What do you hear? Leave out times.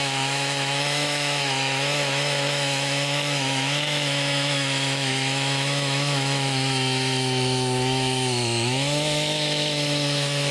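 Small petrol engine of a CY50 mini rotary tiller running steadily under load as its tines break up hard, uncultivated field soil.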